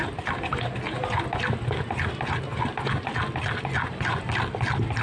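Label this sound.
spoon stirring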